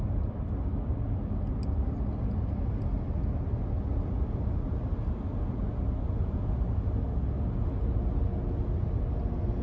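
Steady low road noise inside a car cruising on a highway.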